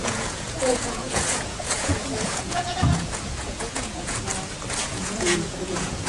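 A plastic bag worn over a hand rustling and scraping over a plastic sheet as it spreads and mixes chilli seeds, with a soft thump about three seconds in. Faint short calls sound in the background.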